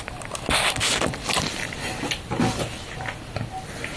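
A few light clicks and knocks, most of them between about half a second and one and a half seconds in, over faint room noise.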